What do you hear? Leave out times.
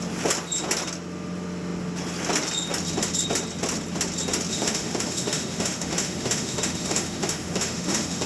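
Engines of a cotton picker and a tractor running steadily as the picker's basket dumps cotton into a boll buggy, with scattered sharp clicks and knocks from the machinery.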